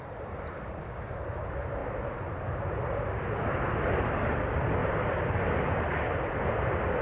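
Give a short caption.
Boeing 737-700 airliner's jet engines landing.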